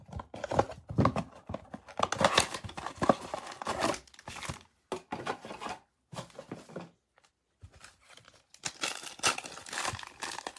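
Cardboard Panini Prizm blaster box being torn open, a dense run of ripping and crinkling for about five seconds. After a short pause, a foil card pack crinkles and tears as it is opened near the end.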